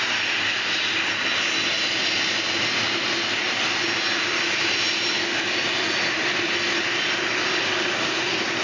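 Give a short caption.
Boeing 737-300's CFM56 turbofan engines running with a steady loud rush.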